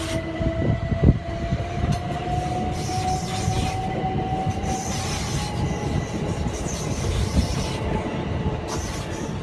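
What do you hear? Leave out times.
Class 387 electric multiple unit running through the station, its traction motors whining steadily upward in pitch as it picks up speed, over a steady high electrical tone.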